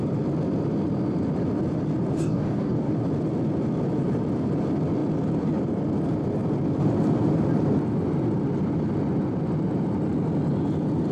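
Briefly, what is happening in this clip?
Airbus A350-900 cabin noise on final approach: a steady, deep rush of Rolls-Royce Trent XWB engines and airflow heard from a window seat, with a few brief swells.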